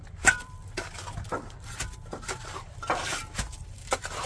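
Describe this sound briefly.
Hand tools clinking, knocking and scraping on hard material in an irregular run of short strokes, as in plumbing and cement work.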